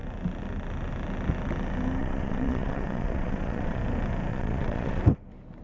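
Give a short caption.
Inside a moving tour coach: steady low rumble of the engine and road noise.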